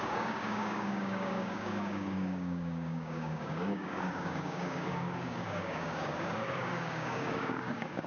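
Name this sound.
sports car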